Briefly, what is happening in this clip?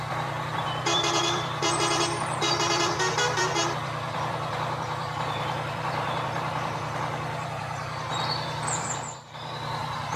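Truck engine running steadily.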